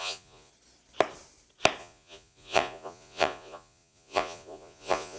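Kitchen knife cutting zucchini: about six sharp knocks of the blade striking the board, irregularly spaced, a second or less apart.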